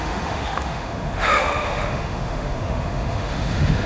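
A short breathy exhale close to the microphone about one and a half seconds in, over a steady outdoor background hiss.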